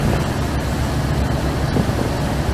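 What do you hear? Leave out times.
Chao Phraya express river boat underway: its engine runs with a steady low drone while the hull and wake wash and churn the river water.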